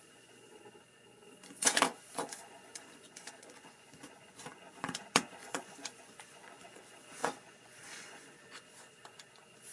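Lego Technic pieces being handled and pressed together: a few sharp plastic clicks and small knocks, the loudest about two seconds in and about five seconds in, and another near seven seconds.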